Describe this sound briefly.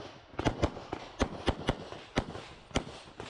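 Semi-automatic pistol firing a long rapid string of shots, many in quick pairs, with brief gaps between groups as the shooter moves between targets.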